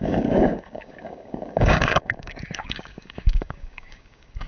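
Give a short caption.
GoPro action camera submerged in the river shallows, its mic picking up muffled gurgling and sloshing water with sharp knocks as the case bumps against rocks.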